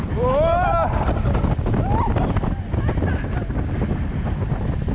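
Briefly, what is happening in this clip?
Wind buffeting the onboard camera microphone over the rumble of a steel wild mouse roller coaster car running along its track through tight turns.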